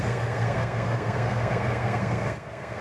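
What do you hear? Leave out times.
A diesel tractor engine running steadily with a strong low hum.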